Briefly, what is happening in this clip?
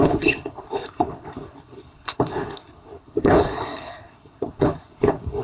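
Metal spoon stirring thick white-glue slime in a glass bowl: irregular clinks, knocks and scrapes of the spoon against the glass as the sticky mixture is worked.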